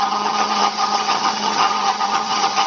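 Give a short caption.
Electric mixer-grinder (blender) motor running at a steady speed, blending cold milk, coffee, sugar and ice cubes.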